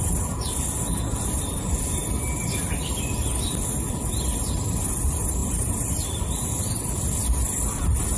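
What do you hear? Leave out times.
Steady, high-pitched insect trilling, with faint bird chirps now and then and a few low thumps.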